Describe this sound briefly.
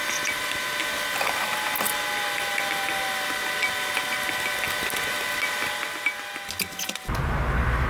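Grapes dropped one by one onto a paper-towel-covered counter, making light, irregular taps over a steady high hum.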